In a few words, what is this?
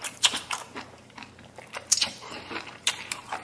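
eating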